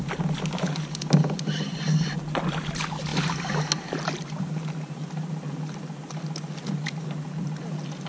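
Spinning reel being cranked as a small trout is reeled in to the kayak, with bursts of reel whir about one and a half and three and a half seconds in and scattered small clicks, over a steady low hum.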